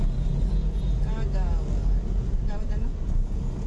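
Steady low rumble of a car's engine and road noise heard inside the cabin, with quiet voices over it.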